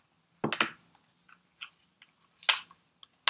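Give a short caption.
Small screwdriver turning a screw out of a plastic calculator case: scattered faint clicks and scrapes, with a few sharper clicks.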